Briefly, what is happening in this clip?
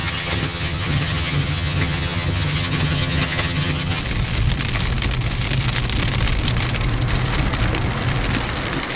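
Heavy rain drumming steadily on a car's roof and windscreen, heard from inside the cabin, over a continuous low drone of the car driving along a wet road.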